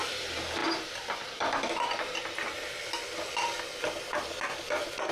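Metal spatula stirring tomato-onion masala being sautéed in a pressure cooker, knocking and scraping against the pot in irregular clicks over a light sizzle.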